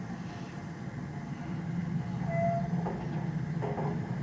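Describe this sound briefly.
Piko garden-railway model of a BR 80 steam tank locomotive running along the track: the steady hum of its electric motor and gearing.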